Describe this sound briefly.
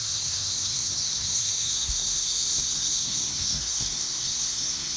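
Rainforest ambience: a steady, high-pitched drone of insects over the continuous rush of a waterfall.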